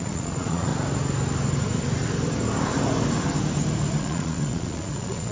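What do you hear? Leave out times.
Road vehicles passing.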